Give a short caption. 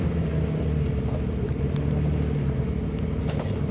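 Off-road trial buggy's engine running under load as it crawls up a slope of loose boulders, the note swelling and easing, with a couple of sharp knocks along the way.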